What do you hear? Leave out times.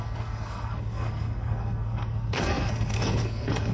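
A vehicle's engine running steadily on an icy road.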